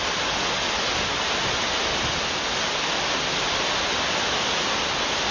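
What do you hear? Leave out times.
Flash-flood torrent of muddy water rushing down a desert arroyo and pouring over a rock ledge, roaring steadily.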